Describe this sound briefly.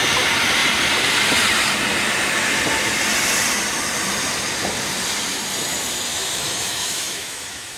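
Steam locomotive hissing steam.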